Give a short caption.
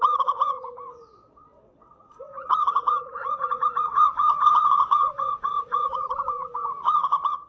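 Zebra dove (local Indonesian perkutut) singing.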